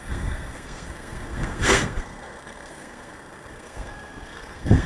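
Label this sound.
pressure washer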